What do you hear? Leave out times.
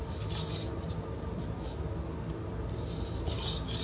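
Small servo motors of an EMO desktop robot whirring and ticking faintly as it turns in place, over a steady low hum.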